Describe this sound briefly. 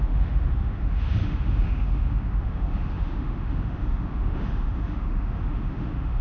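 Steady low background rumble.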